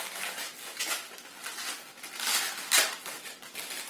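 Inflated latex twisting balloons rubbing against one another and against the hands as the sculpture is pushed and adjusted, with a couple of louder handling noises about two and a half to three seconds in.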